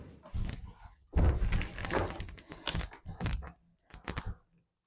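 Thumps and knocks of a large box being handled and shifted into place, the loudest about one and a half seconds in, followed by a few light clicks.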